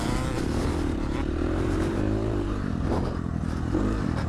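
KTM 350 SX-F dirt bike's single-cylinder four-stroke engine revving up and down as it is ridden around a motocross track, its pitch rising and falling several times.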